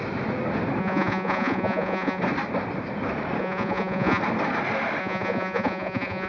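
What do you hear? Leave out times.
Container freight train's wagons rolling past close by at a steady speed: a continuous rumble of wheels on rail, with a rapid clatter of clicks as the wheels cross the rail joints.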